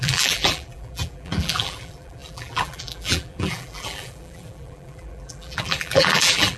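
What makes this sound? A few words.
slime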